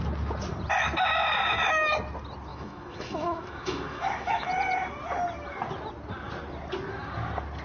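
A chicken crows once, loud and just over a second long, about half a second in; softer short clucks and calls follow a few seconds later.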